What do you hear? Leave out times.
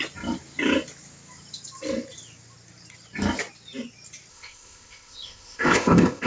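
Pig grunting in short bursts.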